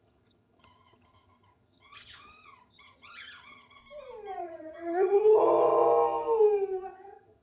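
Rhodesian Ridgeback howling. A few short high-pitched calls lead into one long howl about four seconds in, the loudest part, whose pitch dips and then rises before it fades near the end.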